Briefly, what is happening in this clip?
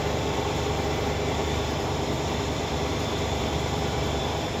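Belt-driven electric flour mill (chakki) running and grinding grain, a steady loud hum and whirr with a grinding rush.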